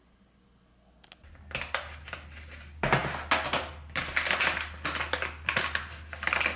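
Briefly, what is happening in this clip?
Plastic bag of flour crinkling and rustling in irregular bursts as it is handled, opened and emptied into a glass mixing bowl, with a low steady hum under the first part.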